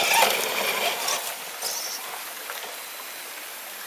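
Radio-controlled rock crawler with a 750-size brushed electric motor, its motor and gears whirring as it crawls up over a tree root, louder in the first second or so. A nearby stream rushes steadily underneath.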